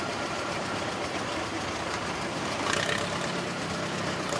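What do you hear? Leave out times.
Antique tractor engine idling as a McCormick Farmall H four-cylinder rolls up slowly.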